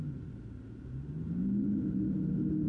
gorod Vorkuta, République des Komis, Russie - howling wind
Mid-side stereo recording of an howling polar wind in Vorkuta.